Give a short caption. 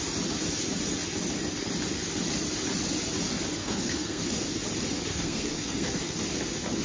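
A strong jet of water from a hose wand hissing steadily as it sprays, splashing against the milking parlour's steel stalls and floor.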